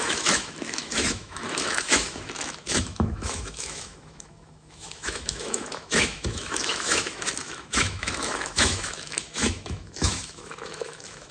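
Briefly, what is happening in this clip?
Glossy slime mixed with glitter and sequins being kneaded and squeezed by hand in a glass dish.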